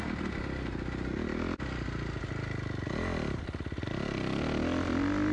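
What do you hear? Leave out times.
Dirt bike engine being ridden hard, its pitch repeatedly climbing under throttle and dropping back through gear changes and off-throttle moments.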